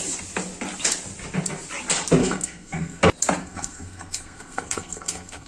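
A steel spoon stirring thick vegetable-laden appe batter in a bowl: wet stirring with scattered clicks and taps of the spoon against the bowl, and one sharp knock about three seconds in.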